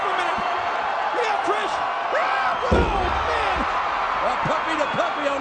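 Arena crowd cheering and shouting, with a heavy thud about two and a half seconds in as a wrestler lands a diving moonsault onto her opponent on the ring canvas.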